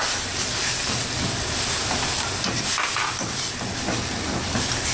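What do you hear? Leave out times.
A wok of stock and seafood over high heat: a steady sizzle and hiss as it works up toward the boil. A stirring utensil knocks and scrapes against the metal wok now and then.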